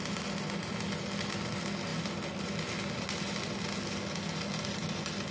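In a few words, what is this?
welding arc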